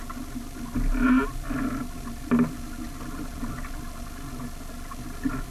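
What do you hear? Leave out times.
A small sailing dinghy under way: water slapping against the hull, with a few sharp knocks from the boat and a steady faint hum underneath.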